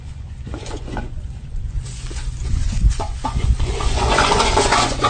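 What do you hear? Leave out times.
Empty plastic bottles knocking and rattling against a large metal basin as they are handled and tipped out onto grass.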